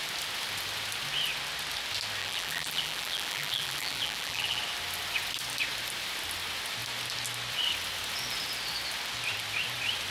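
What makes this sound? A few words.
rain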